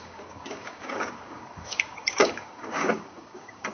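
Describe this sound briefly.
Baby raccoon paddling and splashing in shallow water in a plastic kiddie pool: small, irregular splashes and drips.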